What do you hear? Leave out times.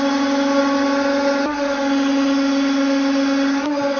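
Hydraulic press running with a steady droning hum, a low tone and its overtones, as it slowly squashes small metal pieces.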